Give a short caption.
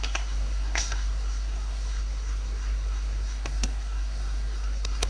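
Typing on a computer keyboard: a quick run of key clicks entering a number.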